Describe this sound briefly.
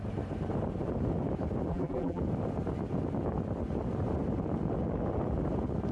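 Steady rumble of a moving golf cart on a freshly graded unpaved road, with wind buffeting the microphone.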